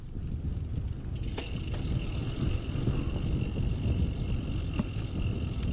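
Mountain bike rolling along a paved path, with wind rumbling on the camera's microphone. A steady high whine comes in about a second in and holds until near the end, with a couple of brief knocks from the bike.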